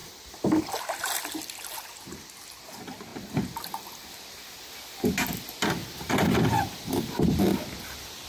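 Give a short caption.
Irregular knocks and bumps of a person, gear and paddle against a Kevlar Wenonah Prism canoe's hull as a paddler climbs aboard from shallow water and pushes off.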